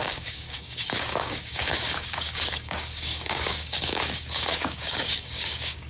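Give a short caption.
Hands crushing and crumbling chunks of compressed baking soda.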